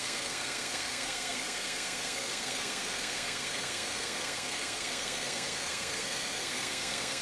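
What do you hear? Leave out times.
2021 Subaru Crosstrek's 2.5-litre FB25D flat-four boxer engine idling steadily at its normal warm idle speed, the cold fast idle already over, heard with the hood open.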